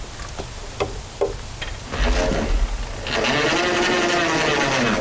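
Electric winch on a truck-mounted log crane running in two bursts, a short jog and then a pull of about two seconds, its motor whine rising and then falling in pitch as the cable takes up, after a few light clinks of cable and tongs. The owner says the winch has acted weird ever since it overheated and melted the plastic on its wiring.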